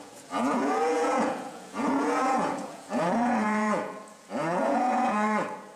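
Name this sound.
cattle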